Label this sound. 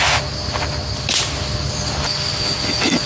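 bark scraping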